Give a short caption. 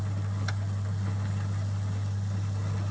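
Motor-driven roller grain mill crushing malted barley: a steady low motor hum under the crackle of grain passing through the rollers.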